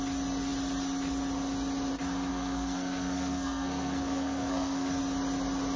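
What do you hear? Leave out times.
Pressure washer running and spraying: a steady motor-and-pump hum with the hiss of the water jet.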